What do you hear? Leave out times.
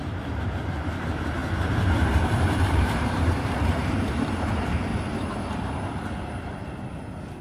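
Škoda 15T articulated low-floor tram passing on street rails.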